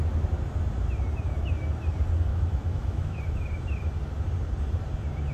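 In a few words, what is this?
bird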